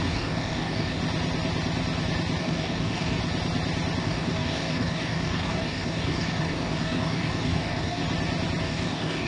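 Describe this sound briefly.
Engine-driven sawmill saw running steadily while a pine log is fed through it, with the motor's fast even pulsing underneath.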